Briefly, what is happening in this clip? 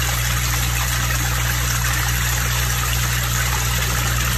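Small stone waterfall splashing and trickling steadily into a koi pond, with a steady low hum underneath.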